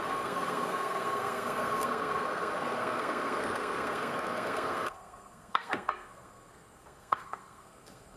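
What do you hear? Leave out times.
Metal lathe parting off a turned steam pipe ring: the parting tool cuts with a steady scraping hiss, a steady whine and a squeal whose pitch slowly falls as the cut goes deeper.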